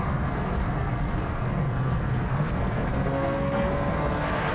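BMW 335i's turbocharged straight-six heard from inside the cabin, pulling under hard acceleration at road speed over steady road and wind noise. From about three seconds in, a tone climbs slightly in pitch.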